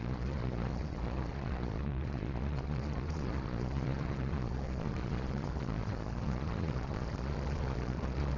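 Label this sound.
wind noise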